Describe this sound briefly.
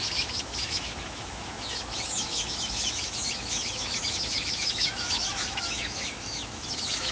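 A large flock of birds calling as it flies over: a dense, steady chatter of many short overlapping calls.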